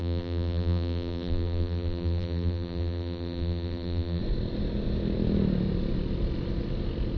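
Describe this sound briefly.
Wind buffeting the microphone and the motorcycle's engine running steadily while riding at cruising speed on the highway.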